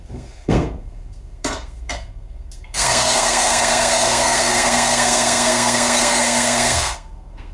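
Portafilter knocked out against a knock box, one sharp loud knock about half a second in and two lighter ones after. Then a MACAP M7D coffee grinder runs for about four seconds, a steady whirring motor hum as it grinds beans into the portafilter, cutting off near the end.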